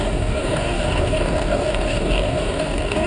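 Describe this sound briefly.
Bicycle rolling along a sandy gravel track: tyres crunching, the ride rattling, and a steady hum throughout, with a couple of brief knocks from bumps in the path.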